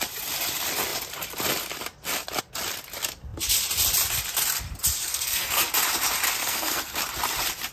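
Aluminium foil crinkling and crackling as hands fold and crimp it tightly around a rack of ribs, an irregular rustle.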